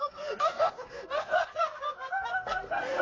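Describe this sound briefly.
Several people laughing hard together in continuous overlapping bursts.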